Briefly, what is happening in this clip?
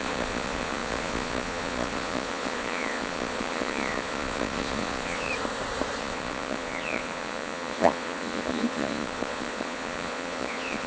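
Honey bees buzzing in a steady swarm around an opened hive, with scattered light clicks and knocks of wooden frames being handled.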